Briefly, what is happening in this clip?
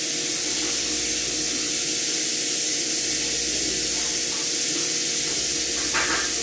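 A steady hiss over a faint low hum.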